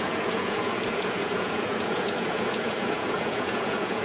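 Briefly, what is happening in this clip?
Brastemp Ative BWL11 top-loading washing machine filling: a steady stream of water pouring from the inlet into the tub of clothes.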